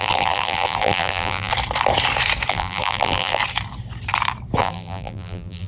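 Small folded paper slips rustling and clicking against the sides of a clear plastic tub as a hand stirs through them. This goes on densely for about four seconds, then thins to a few scattered crinkles as one slip is picked out.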